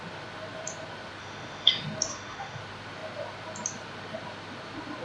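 A few computer mouse clicks, the loudest about one and a half seconds in, over faint room hiss.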